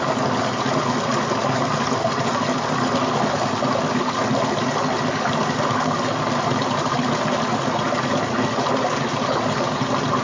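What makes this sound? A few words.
river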